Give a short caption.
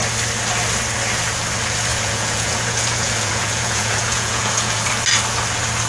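Minced meat and eggplant simmering in sauce in a frying pan: a steady bubbling and sizzling hiss, stirred with a spatula, over a steady low hum.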